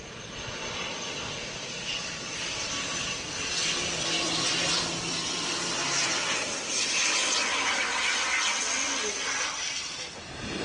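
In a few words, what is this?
airplane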